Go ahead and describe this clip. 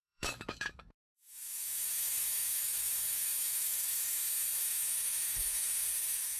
Dropping a smoke bomb on the ground
Mixed together from these three sounds:
grenade, smoke-bomb, smoke, bomb, knockout-gas, leak, smoke-grenade